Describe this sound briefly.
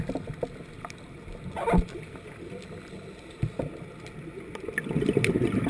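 Scuba breathing heard through an underwater camera housing.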